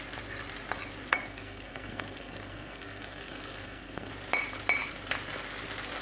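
Marinated chicken breasts sizzling steadily in a grill pan over low heat, with a few light clinks of a metal spoon as marinade is spooned over them.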